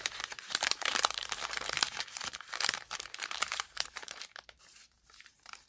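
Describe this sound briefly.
Small kraft paper bags and cellophane-sleeved pins crinkling and rustling as they are handled, opened and folded shut. The sound comes in bursts broken by a few short pauses.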